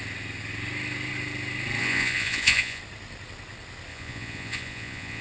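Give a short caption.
Polaris RZR side-by-side's engine running at low revs as it crawls down a rocky trail.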